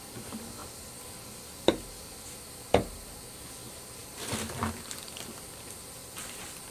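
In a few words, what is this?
bottle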